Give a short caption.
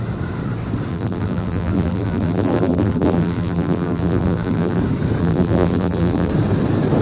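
Steady road noise from a car driving along a highway.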